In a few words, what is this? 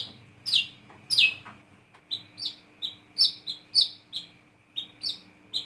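sunbird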